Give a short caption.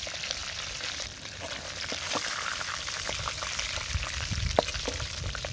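Duck pieces and pineapple frying in oil in a wok over a wood fire, a steady sizzle with small clicks of a metal cleaver stirring and scraping the pan.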